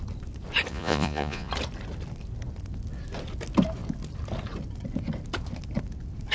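A man's strained gasps and groans in short irregular bursts, strongest about half a second in and near the end, over a steady low rumble with scattered crackles.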